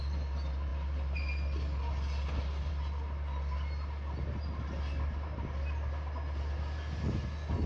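Komatsu D31P crawler bulldozer's diesel engine running with a loud steady drone, with squeaks and clanks from its steel tracks as it pushes dirt. The engine sound drops away suddenly a little after seven and a half seconds in.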